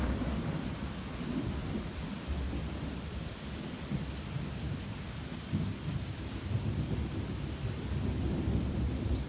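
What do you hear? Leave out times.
Heavy rain falling steadily.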